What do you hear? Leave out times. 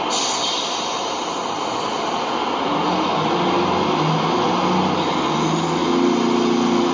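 Sound-fitted model of a Class 150 diesel multiple unit playing its recorded diesel engine sound, running steadily at idle.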